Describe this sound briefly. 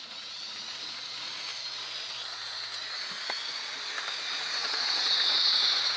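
Lima Deltic model locomotive running around the layout with its wagons.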